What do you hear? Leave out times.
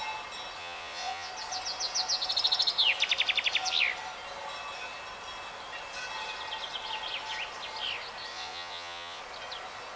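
A songbird sings a fast trilled phrase that falls in pitch and ends in a quick downward flourish.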